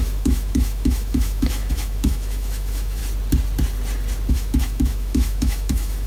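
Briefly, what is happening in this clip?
Round stencil brush dabbing ink onto cardstock through a plastic stencil and into an ink pad.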